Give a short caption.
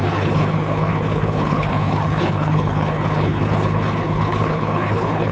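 Lawn mower engine running steadily at a constant speed, loud and close.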